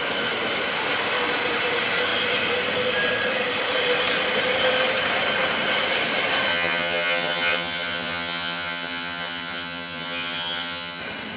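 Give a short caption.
Freight train's container flat wagons rolling past on a curve, the steel wheels squealing in several shrill held tones over the rumble of the wheels.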